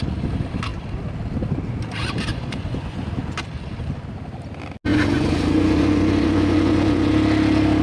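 ATV engines running as the quads ride over a gravel trail, a rough rumble with scattered clicks. About five seconds in, an abrupt cut gives way to a louder, steady engine drone.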